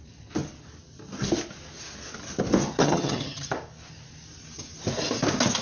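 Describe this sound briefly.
Cardboard boxes and paper being knocked about.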